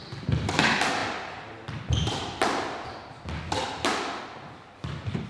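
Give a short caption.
Squash rally.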